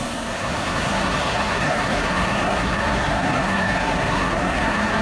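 Fire engine running steadily: a low engine drone with a faint, even whine above it.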